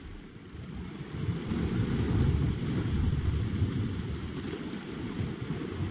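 Wind rumbling on the microphone, mixed with small waves washing over shoreline rocks. The rumble swells toward the middle and eases off near the end.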